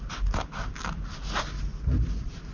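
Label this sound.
scissors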